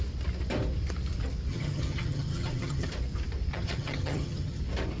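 Irregular faint ticks and taps of rain drops falling through wet foliage, a few a second, over a low steady rumble.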